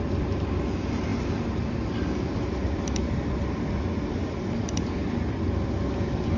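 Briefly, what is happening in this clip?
Car driving slowly, a steady low engine and road rumble heard from inside the cabin.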